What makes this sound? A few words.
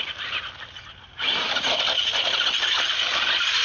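RC car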